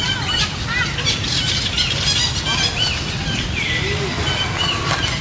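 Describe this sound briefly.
Birds chirping and calling in many short, repeated calls, over a steady low hum of background noise.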